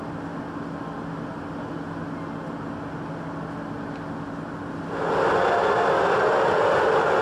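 Train running with a steady low hum, growing suddenly louder about five seconds in, then a short train horn blast starting right at the end.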